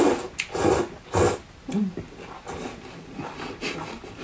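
A person slurping rice noodles, three quick noisy slurps in the first second and a half, followed by a short hummed "mm" about two seconds in.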